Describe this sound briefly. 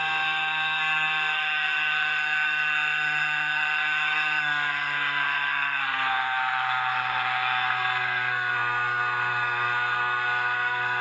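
Jett .90 two-stroke glow engine of a Midwest Super Hots RC plane running at high throttle in flight, heard close up from a camera mounted on the plane's belly.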